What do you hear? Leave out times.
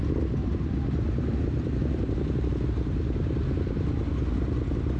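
Ducati Monster motorcycle riding at a steady pace, its L-twin engine giving a continuous low rumble with no marked revving.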